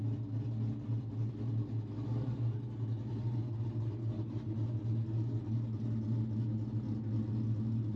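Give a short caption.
Chevrolet Silverado pickup's engine running steadily at low revs, a low, even drone that holds the same pitch throughout.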